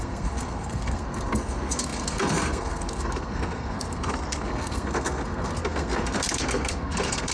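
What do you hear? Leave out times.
A boat's motor running with a steady low rumble, with scattered knocks and clatters from the hull and fittings.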